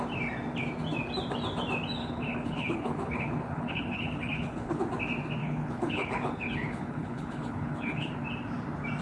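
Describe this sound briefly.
Tree squirrel barking.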